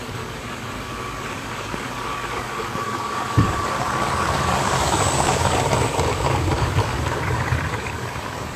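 LEGO train passing close by on plastic track: the rattle of its wheels grows louder, peaks a little past halfway, then fades, with a thin whine over it. A single sharp click comes just before the loudest part.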